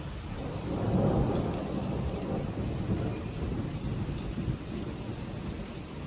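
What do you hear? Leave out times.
Thunderstorm: thunder rumbling in several long peals over steady rain.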